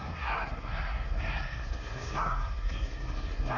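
Pit bull giving short, high barks in quick succession, about two a second, then two more spaced further apart.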